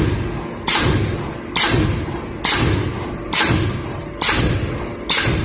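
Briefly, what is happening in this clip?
Popcorn-bag aluminium foil mounting machine running.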